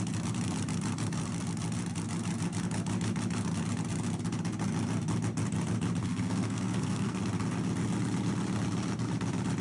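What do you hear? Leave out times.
Drag race car's engine running at a steady idle through open exhaust: a fast crackle of exhaust pulses over a steady low drone.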